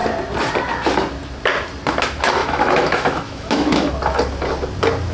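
Cardboard toy-helicopter box being opened and handled: scraping and rustling of cardboard, with several sharp knocks as the box and its contents are moved and set down.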